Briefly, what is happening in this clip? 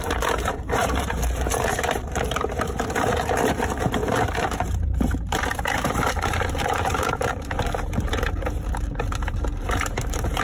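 A cardboard figure box and its clear plastic packaging being crushed under sneakers: continuous crunching and crinkling, with dense crackles as the foot stamps and grinds.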